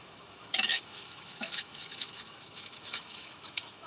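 Metal serving utensils clinking: one sharp clatter about half a second in, then a few lighter clicks and taps.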